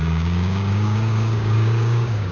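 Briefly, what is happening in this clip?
Four-wheel-drive pickup's engine revving up and dropping back again and again as it works through deep mud ruts. A high-pitched whine rises and falls alongside the revs.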